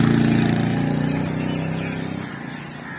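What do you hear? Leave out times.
Motorcycle engine passing close.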